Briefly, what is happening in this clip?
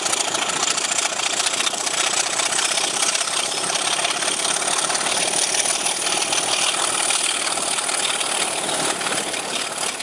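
Class 25 diesel locomotive's Sulzer six-cylinder engine running as it hauls the train, heard from an open window of the carriage just behind it, mixed with wheel and track noise. A faint high whine rises slowly in pitch throughout.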